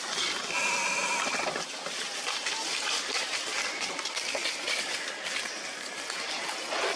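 Baby long-tailed macaque crying: a high cry about half a second in that lasts about a second, then fainter cries, over scattered clicks and rustling.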